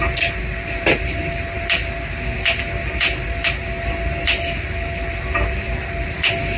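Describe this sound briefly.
Computer mouse clicking: about a dozen single sharp clicks at uneven intervals over a faint steady hum.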